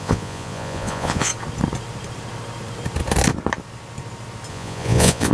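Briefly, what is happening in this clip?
Kitchen knife slicing a raw carrot into thick rounds on a thin plastic cutting sheet.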